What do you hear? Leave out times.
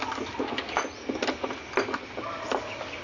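Irregular metallic clicks and rattles of a key working a door lock as the door is being locked.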